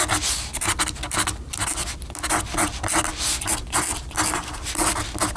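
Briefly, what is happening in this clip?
Quill pen writing, its nib scratching in quick, irregular short strokes with brief pauses.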